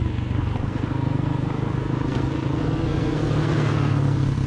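A vehicle engine running steadily, its pitch rising a little near the end.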